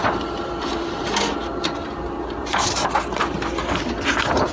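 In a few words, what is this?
photocopier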